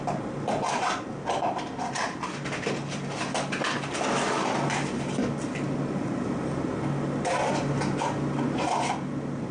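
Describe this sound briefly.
Hard plastic toys and household items clattering and knocking as they are picked up, sorted and dropped, in irregular clacks over a steady low hum.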